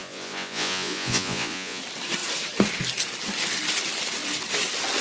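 Tissue paper rustling and crinkling as a small child's hands pull it out of a gift stocking, with two knocks about a second and a half and three seconds in.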